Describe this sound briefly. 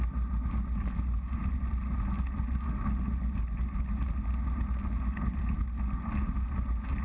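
Mountain bike tyres rolling over crunchy, slushy snow and ice, a steady loud rumble with wind on the microphone.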